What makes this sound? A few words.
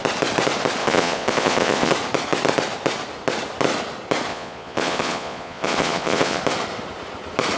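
firecrackers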